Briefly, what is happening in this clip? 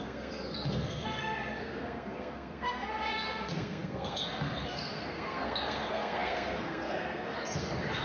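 Indoor volleyball rally in a reverberant gym.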